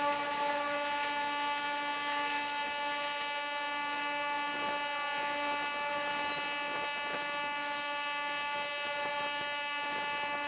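WDM-7 diesel-electric locomotive hauling a passenger train, heard from a coach close behind it: a loud, steady pitched drone held throughout, with a few faint knocks from the running gear.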